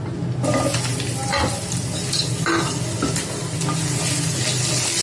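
Sliced onions sizzling as they go into hot ghee with whole spices in a nonstick frying pan, the hiss setting in about half a second in. A silicone spatula stirs and scrapes them, with a few sharp strokes.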